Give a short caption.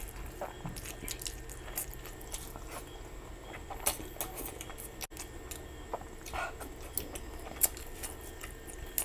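Close-miked chewing of mouthfuls of rice and curry eaten by hand, with irregular soft clicks from the mouth throughout, over a steady low hum.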